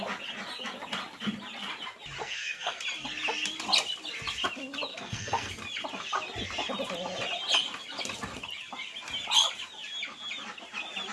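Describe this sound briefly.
A flock of chickens clucking and calling as they feed, a steady jumble of short high calls.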